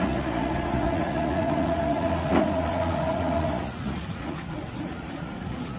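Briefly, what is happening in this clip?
Converted electric auto-rickshaw with a 48 V 800 W motor and shaft drive, on the move: a steady whine from the drive over a rattling, rumbling cab.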